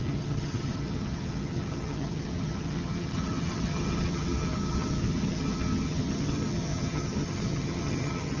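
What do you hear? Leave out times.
Steady jet turbine noise.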